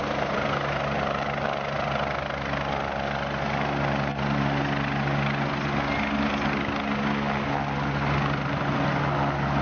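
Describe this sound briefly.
Agusta A109 twin-engine helicopter flying low overhead as it comes in to land, its rotor and turbines making a loud, steady noise.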